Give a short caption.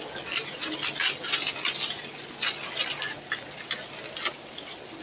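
Raccoons foraging in leafy garden plants.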